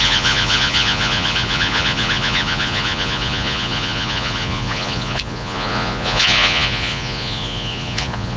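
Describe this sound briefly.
Outdoor ambience with a few short bird chirps and a held whistle.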